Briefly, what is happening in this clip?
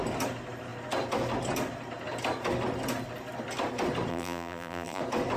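Small rubber drum bushes clattering and knocking together as they are picked up and packed by hand, with crinkling of plastic bags.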